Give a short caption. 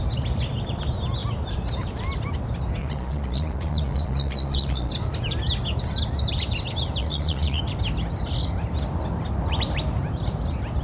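Recorded birdsong: many small birds chirping and twittering throughout, over a steady low rumble.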